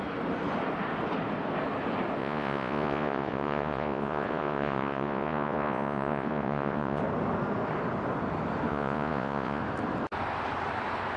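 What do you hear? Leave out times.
Jet engine noise from an Embraer regional jet climbing out after takeoff.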